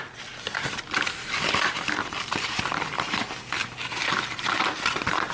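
Paper and thin cardboard crinkling and scraping as a cardboard advent calendar door is pulled open and the small item inside is handled, in irregular short crackles.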